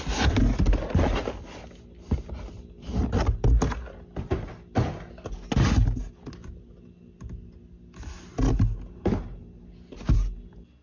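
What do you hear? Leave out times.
Cardboard boxes being handled, stacked and set down: a run of irregular thuds and knocks with scraping and rustling of cardboard.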